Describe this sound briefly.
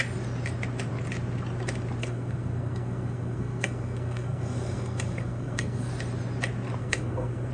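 Lock pick clicking against the pins of a Scandinavian oval pin-tumbler lock cylinder.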